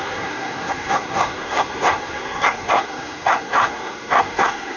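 Sharpened graphite pencil scratching on drawing paper in short repeated strokes, about three a second, faint at first and stronger from about halfway, as straight cube edges are drawn over.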